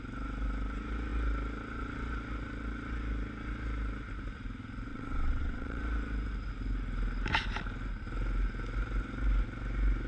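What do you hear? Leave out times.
ATV engine running steadily under way on a snowy trail, with a low rumble and rattling throughout.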